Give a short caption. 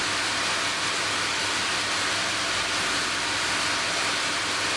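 Sawmill band saw and its machinery running steadily: an even hiss with a low hum underneath, unchanging throughout.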